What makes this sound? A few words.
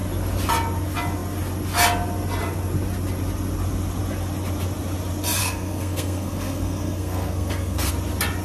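griddle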